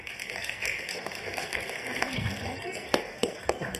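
Rustling with many scattered light taps and knocks, and faint voices in the background: the handling and stage noise of one panel speaker handing over the microphone and podium to the next.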